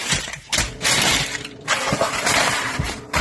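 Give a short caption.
Baking paper crinkling and rustling as it is folded and pressed around a lump of pastry dough, in a run of short bursts with brief pauses between them.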